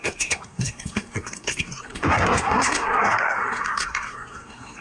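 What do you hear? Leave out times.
Handling noises from a portable speaker repair: two rasping, squeaky stretches of masking tape being pulled and pressed around a battery pack, with a run of light clicks and taps from the plastic case and parts between them.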